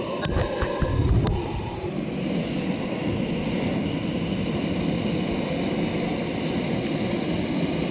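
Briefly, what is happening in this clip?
Plastic bags and small seasoning bottles being handled: rustling.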